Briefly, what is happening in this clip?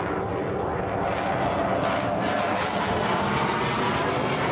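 Military jet aircraft flying over at an air show: loud, steady jet engine noise whose pitch slowly sweeps up and down as the aircraft pass.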